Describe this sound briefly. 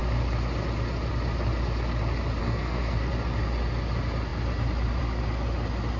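Philips Avent electric bottle warmer heating the water around a bottle: a steady low hum with a faint hiss over it.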